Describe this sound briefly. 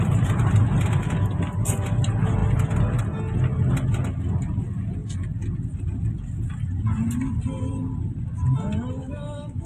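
Steady road and engine noise inside the cabin of a moving passenger van.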